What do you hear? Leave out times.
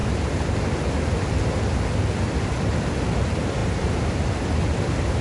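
Steady rush of a small mountain river's flowing water, even and unbroken.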